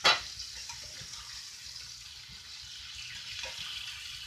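Meat frying in a cast-iron skillet, a steady sizzle, with a metal pot lid clanking down onto the stovetop about a third of a second in. Light scrapes of a spatula turning the meat come near the end.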